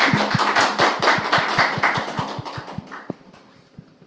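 A small group applauding, the clapping thinning out and dying away after about three and a half seconds.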